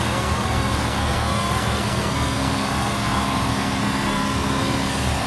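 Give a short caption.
Computerized quilting machine stitching a comforter: a steady mechanical hum from its motors and needle head.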